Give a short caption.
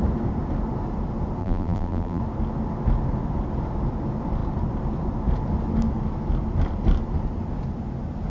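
A car driving on a road: a steady rumble of tyres and engine, with a few sharp knocks along the way.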